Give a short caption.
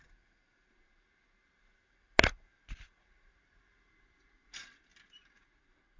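A handful of sharp metallic knocks and clanks of hands, boots or gear against a tower crane's steel ladder and lattice during a climb.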